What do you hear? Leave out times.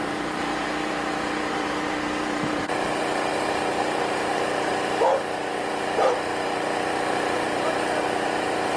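Steady hum of idling vehicle engines that changes abruptly a few times.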